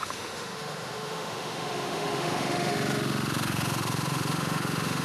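A motor vehicle driving past on the road: its engine and tyre noise swells to its loudest about three seconds in, with a falling whine as it passes, then begins to fade.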